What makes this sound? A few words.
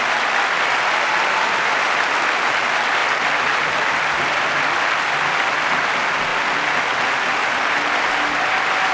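audience applause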